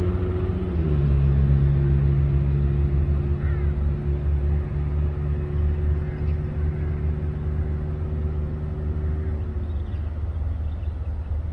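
A distant engine humming steadily over a low rumble, its pitch dropping slightly about half a second in and the hum fading out near the end.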